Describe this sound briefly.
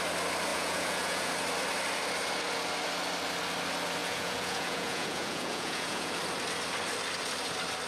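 Fendt 820 Vario tractor's six-cylinder diesel engine working hard under load while pulling a six-furrow plough up a slope.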